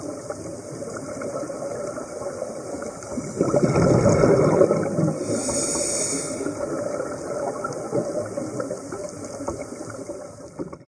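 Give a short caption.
Scuba diver breathing through a regulator underwater.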